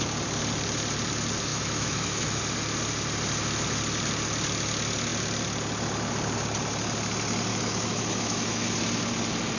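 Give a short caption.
Rice huller and polisher running, belt-driven by a Swaraj 735 FE tractor's three-cylinder diesel engine working under load. The sound is a steady drone with a constant low hum under a dense, even hiss of the machine and grain.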